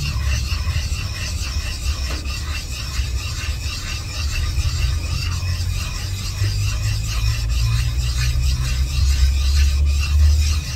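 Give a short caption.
Metal vise jaw being rubbed back and forth by hand on sandpaper laid on a flat surface: a steady, rhythmic rasping scrape as the jaw face is lapped flat.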